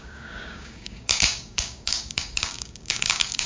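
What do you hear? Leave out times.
Plastic glow sticks being bent and cracked close to the microphone, their glass inner vials snapping in quick runs of sharp crackling clicks.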